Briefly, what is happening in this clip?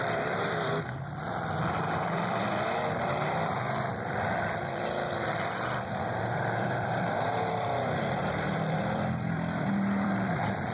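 Demolition derby cars' engines running and revving hard, their pitch rising and falling over and over as several cars accelerate and push against each other in dirt.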